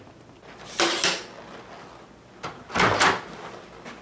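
Two short clattering knocks about two seconds apart, each a quick double clack of hard plastic: an upright vacuum cleaner's hose wand being pulled from its clip and handled.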